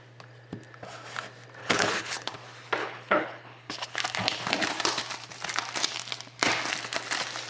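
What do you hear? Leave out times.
Cardboard hobby box of 2013-14 Upper Deck SP Game Used hockey cards being opened and its foil card packs handled, the wrappers crinkling and rustling in irregular bursts. A steady low hum sits underneath.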